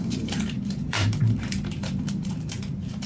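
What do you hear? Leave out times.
Trading-card pack being handled and opened by hand: crinkling of the wrapper and cards rustling against each other.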